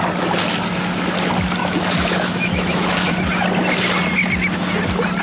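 Shallow bay water sloshing and splashing around people wading, under a steady low hum, with faint high chirps in the second half.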